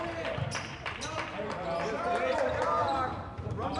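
Basketball bouncing on a hardwood gym floor during play, a run of sharp knocks, with players' and spectators' voices calling out over it.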